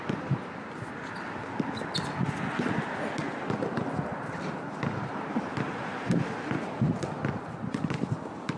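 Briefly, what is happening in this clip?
Basketball dribbled on an outdoor asphalt court.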